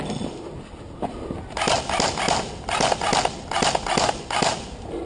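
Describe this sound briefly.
MP5-style airsoft replica firing single shots.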